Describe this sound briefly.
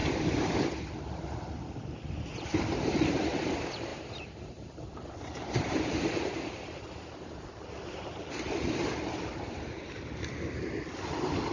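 Small waves breaking and washing up onto a sandy shore.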